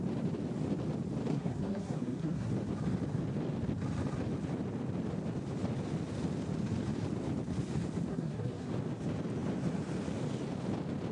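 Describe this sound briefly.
Loud, steady rush of wind buffeting the microphone of a camera moving fast down a groomed ski slope, with the hiss of sliding over packed snow beneath.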